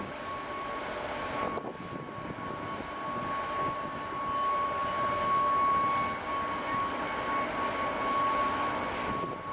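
Steady machinery rumble from a large crude oil tanker under way close by, with a constant high whine on top, a little louder about midway through.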